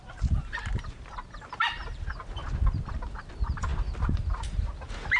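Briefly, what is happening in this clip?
Chickens clucking in repeated rapid runs of short calls, with a few low thuds in between.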